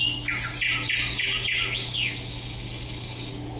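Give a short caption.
Songbirds singing.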